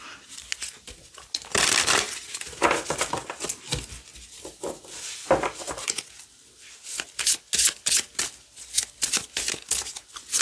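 A deck of oracle cards handled and shuffled by hand: scattered rustles and slides of card stock, then quick clicking of card edges in the last few seconds.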